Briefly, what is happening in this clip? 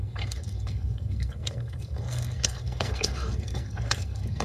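Close-up chewing and crunching of a breaded chicken sandwich, with a few rustles of its foil wrapper, over a low steady hum.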